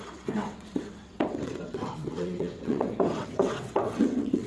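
Hard knocks and scrapes of a small cement slab being handled against a concrete mould: a few single knocks, then a quick run of about five sharp knocks in the second half, with gritty scraping between.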